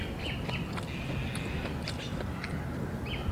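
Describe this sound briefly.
Wooden chopsticks clicking and scraping against a ceramic rice bowl in a few short taps as rice is shoveled into the mouth, with birds chirping in the background.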